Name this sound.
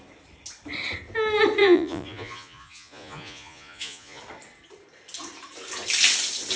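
pouring water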